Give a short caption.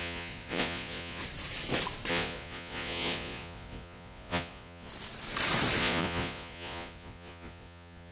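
Five sharp chopping strikes at uneven intervals, most likely a blade cutting into a banana plant's soft stalk. A stretch of rustling dry leaves and straw comes between the fourth and fifth strikes.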